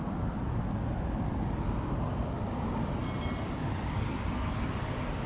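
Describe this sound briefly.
Steady road traffic: cars driving along a multi-lane avenue, a continuous rush of engine and tyre noise with single vehicles swelling past now and then.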